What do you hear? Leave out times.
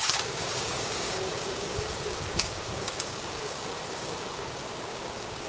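Airsoft electric gun (AEG), an AK-74M-based build with AR-15 parts, firing in short bursts over a steady hiss: a couple early on.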